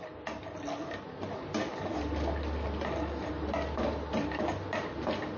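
Peanuts being stir-roasted in a little oil in a nonstick frying pan with a wooden spatula: irregular clicks and scrapes of the spatula and nuts against the pan. A low hum comes in about two seconds in.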